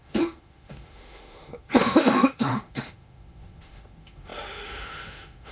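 A man coughing: a single cough about half a second in, then a loud fit of several coughs around two seconds in, followed by heavy breathing.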